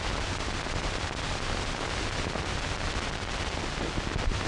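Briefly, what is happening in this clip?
Surface noise of an old film print's soundtrack.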